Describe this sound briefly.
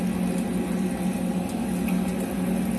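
CNC vertical lathe running, turning a large SS400 steel ring: a steady machine hum with a strong low tone and fainter higher tones.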